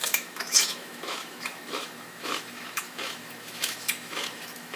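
Biting into a large kosher dill pickle with a sharp, crunchy snap, then chewing it with a crunch about twice a second.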